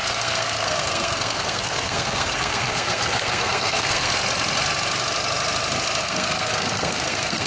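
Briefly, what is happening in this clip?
Ural M67-36 sidecar motorcycle's air-cooled flat-twin engine idling steadily.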